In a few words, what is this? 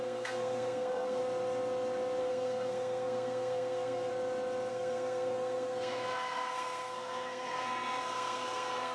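jointer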